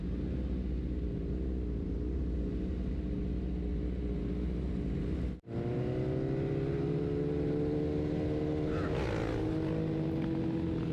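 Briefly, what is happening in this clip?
BMW S1000RR inline-four engine idling steadily among other sport motorcycles, broken by two brief dropouts.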